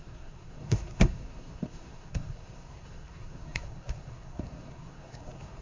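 Cardstock being pressed and handled on a tabletop: a series of about seven light taps and clicks of card and hands against the table, the loudest about a second in, over a low steady hum.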